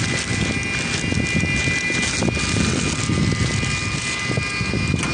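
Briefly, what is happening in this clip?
Steady machine drone with a thin, high, steady whine above it, overlaid by uneven rumbling handling noise on the phone's microphone.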